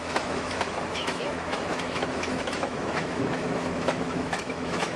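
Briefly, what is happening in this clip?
Excursion train rolling along the track, heard from an open car: a steady rumble with irregular clicks and clacks from the wheels over the rails and a low steady hum.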